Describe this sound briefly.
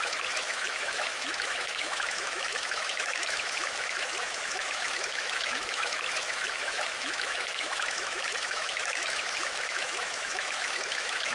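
Aquarium water bubbling steadily: a dense, even stream of small bubbles popping and gurgling, with many little rising blips and no pauses.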